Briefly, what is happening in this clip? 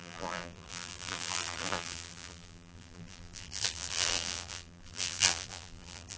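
Hockey card packs and their box packaging being handled and opened by hand: foil wrappers crinkling and tearing in irregular spurts, with a few sharp clicks.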